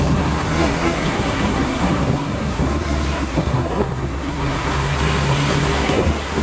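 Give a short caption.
Hong Kong double-decker electric tram running along street track, heard from on board: a steady rumble of wheels on the rails with a low hum that fades in and out.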